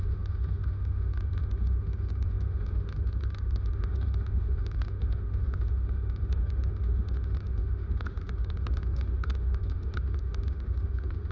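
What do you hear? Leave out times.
Heavy rain: a loud, steady low rumble with scattered sharp ticks of drops striking.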